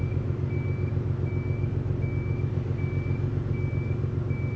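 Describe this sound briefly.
Steady low engine rumble.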